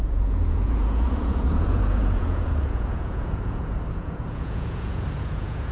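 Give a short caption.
Road traffic: a vehicle passing on the street with a low rumbling noise.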